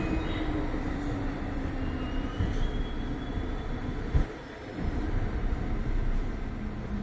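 MTR Tseung Kwan O Line M-Train (Metro-Cammell EMU) running: steady wheel-on-rail and motor noise, with a faint high whine from about two and a half seconds in. A sharp knock about halfway through is followed by a brief dip in level, and there is another knock near the end.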